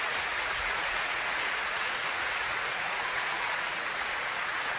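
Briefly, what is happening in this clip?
Theatre audience applauding the conductor's entrance into the orchestra pit.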